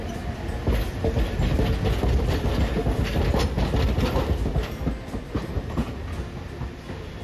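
Hiroden streetcar car 812, a single-car tram, passing close by and pulling away, its steel wheels clattering on the rails over a low running rumble. The clatter is loudest about a half to four and a half seconds in, then eases as the tram moves off.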